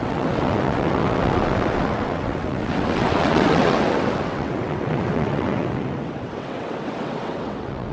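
Ocean waves: a steady rush of surf that swells about two and a half to three and a half seconds in. Near the end, a low steady hum of a few tones joins it.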